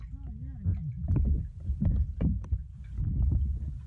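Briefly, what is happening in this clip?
Muffled underwater sound picked up by a submerged phone microphone: a steady low rumble of moving water.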